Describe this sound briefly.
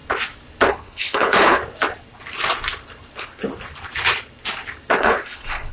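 Plastic bag crinkling in quick irregular bursts as chicken wings are shaken inside it to coat them in seasoned flour, with a couple of heavier thuds.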